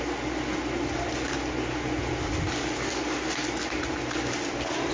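Paper envelope being torn open and handled: scattered short crinkles and rips, bunched together a little past halfway, over a steady low hum.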